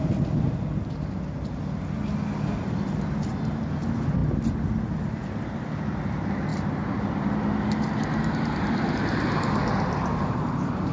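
A steady low engine hum, with a noisy swell building about eight and a half seconds in.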